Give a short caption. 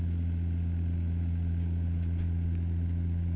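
Steady drone of a turboprop airliner's propellers and engines heard inside the cabin on descent: a deep, even hum with a few steady tones above it and a rushing hiss.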